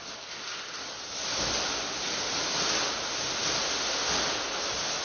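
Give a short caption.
Thin plastic sheeting being pulled down and bunched up, crinkling and rustling.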